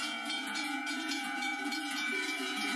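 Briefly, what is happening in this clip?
Many cowbells on a herd of walking cattle, clanging continuously with overlapping ringing tones as the cows pass close by.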